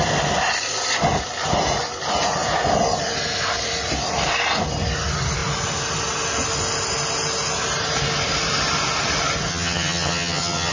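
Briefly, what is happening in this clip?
Wet-and-dry vacuum running steadily with a constant motor whine, its hose held to the open pipework at a 3-port valve to suck water out of a drained central-heating circuit.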